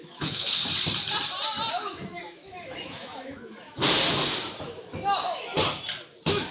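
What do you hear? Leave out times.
Spectators shouting and cheering in bursts, with several sharp thuds of wrestlers landing on the ring mat.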